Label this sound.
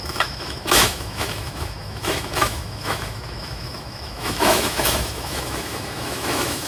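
insect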